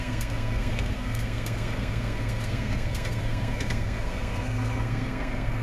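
Old tractor's engine running at steady revs, heard from inside the cab, with a few light clicks or rattles.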